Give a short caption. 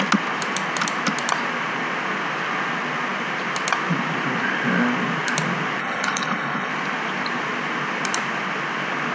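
Scattered computer keyboard keystrokes and mouse clicks, irregular and of varying loudness, over a steady faint hiss.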